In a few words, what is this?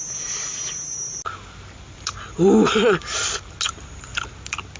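person eating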